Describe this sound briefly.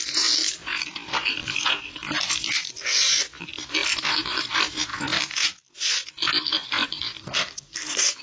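Close-miked eating sounds.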